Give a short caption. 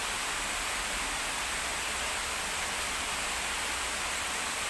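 Heavy rain falling in a steady, even hiss that neither swells nor breaks.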